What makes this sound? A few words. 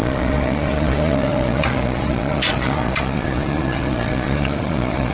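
engine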